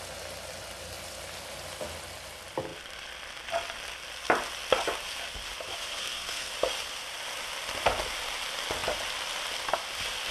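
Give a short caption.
Sliced onion and cabbage sizzling in oil in a frying pan, stirred with a wooden spatula that knocks and scrapes against the pan now and then.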